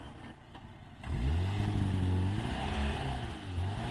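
A small sedan's engine revving under load as the car moves slowly over rough dirt ground, coming in loud about a second in, its pitch rising and falling.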